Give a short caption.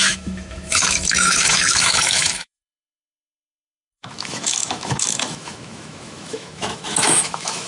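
Water pouring and running in several short stretches, with knocks and handling noises between them.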